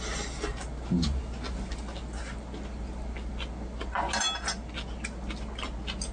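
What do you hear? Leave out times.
A person chewing a mouthful of dressed lettuce and rice, with irregular small mouth clicks and smacks over a steady low hum.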